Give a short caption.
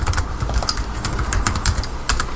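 Typing on a computer keyboard.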